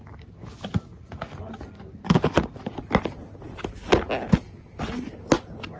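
Handling noise close to the microphone: a run of irregular sharp clicks and taps with soft rustling, the loudest a little past the middle, as something is fumbled with and opened.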